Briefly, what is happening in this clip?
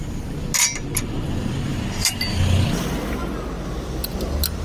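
Light taps and handling noises from a cardboard box.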